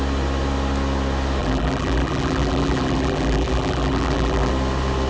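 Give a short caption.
Cessna 172's four-cylinder piston engine and propeller running steadily.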